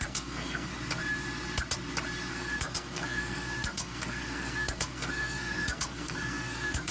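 FSCC06 selective spray coater at work: a steady hum and hiss, with sharp clicks several times a second and a short high whine that switches on for about half a second roughly once a second as the spray gun moves over the board.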